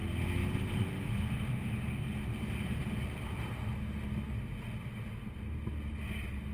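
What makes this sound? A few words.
motorcycle engine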